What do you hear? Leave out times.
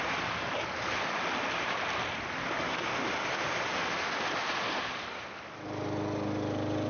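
Surf washing onto a beach.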